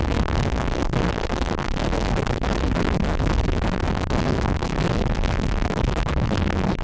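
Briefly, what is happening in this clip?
Skip Barber race car engine heard onboard at speed, very loud, with heavy wind rush. Its pitch holds steady.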